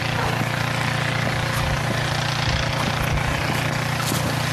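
A snow shovel pushed through snow over a steady, low engine-like drone.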